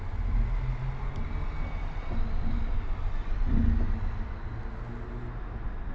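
Steady deep low rumble with faint held tones above it, swelling briefly about three and a half seconds in.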